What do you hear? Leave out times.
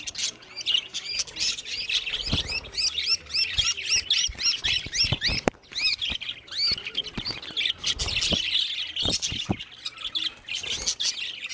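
Budgerigars chattering and squawking nonstop while two of them fight.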